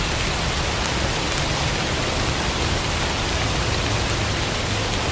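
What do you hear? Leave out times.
Recorded rain falling steadily: an even, unbroken hiss.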